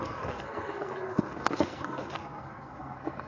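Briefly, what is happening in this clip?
Sur-Ron X electric dirt bike riding off-road.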